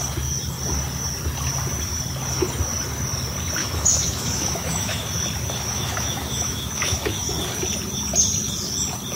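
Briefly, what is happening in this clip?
Steady high-pitched pulsing chorus of insects.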